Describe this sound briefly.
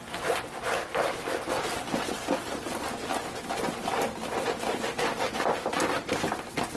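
Rolled diamond painting canvas being handled and rolled the opposite way: continuous rustling and crinkling with many small taps and clicks.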